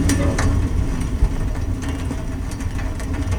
Lipa, Kostanjevica na Krasu, Slovenia - Transmitter on mount Trstelj (643m)
Tv, radio and gsm transmitter on mount Trstelj (643m) in heavy wind and some rain.
Recorded with MixPre II and contact microphone AKG C411, 50Hz HPF.
Slovenija, 28 December 2020